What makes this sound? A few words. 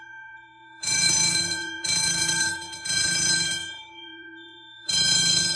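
fire alarm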